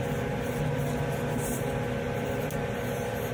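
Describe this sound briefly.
Pencil scratching on paper in faint, irregular strokes as outlines are sketched, over a steady low hum.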